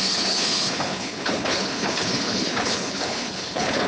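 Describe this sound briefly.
PET bottle filling line machinery running: a steady mechanical din with irregular sharp clicks and knocks and a faint steady whine, and several bursts of hiss.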